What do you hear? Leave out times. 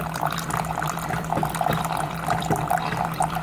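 Keurig 2.0 coffee maker brewing: a steady pump hum under coffee streaming into the cup.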